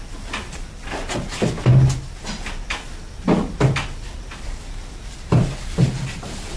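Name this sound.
knocks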